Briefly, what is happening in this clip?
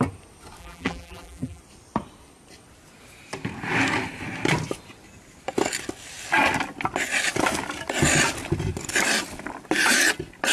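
Kitchen knife chopping an onion on a wooden cutting board: sharp knocks in quick, irregular runs.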